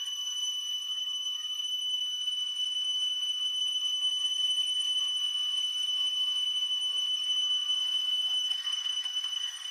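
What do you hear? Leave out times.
Lathe cutting tool squealing against a spinning steel tube: a steady high-pitched whine with overtones.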